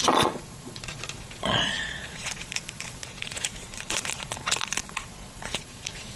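A paper parts packet being crinkled and torn open by hand, with one loud sharp rustle just after the start and scattered small crackles after it.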